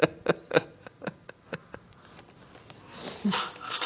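A quick, even run of light clicks or taps, about four a second, fading out over the first two seconds, then a brief soft rustle near the end.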